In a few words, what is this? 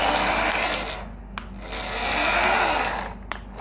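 toy car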